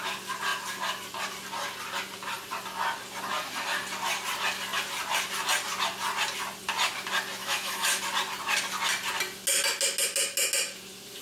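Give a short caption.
A utensil stirring soup and water in a metal saucepan: a steady run of quick scrapes and clicks against the pan.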